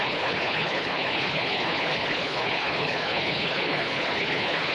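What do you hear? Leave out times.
Heavy typhoon rain pouring steadily, a dense even hiss with no let-up.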